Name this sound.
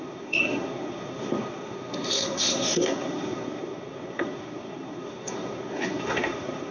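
coffee beans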